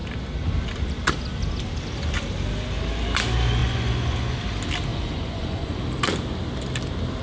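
A drill rifle being spun and tossed, giving three sharp knocks as it is caught or slapped in gloved hands, the loudest about three and a half seconds in, with a few fainter clicks. Under them runs a low hum of traffic that swells as a vehicle passes near the middle.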